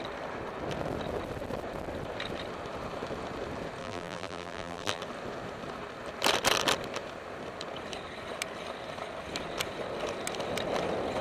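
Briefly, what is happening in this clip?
Bicycle rolling along an asphalt path.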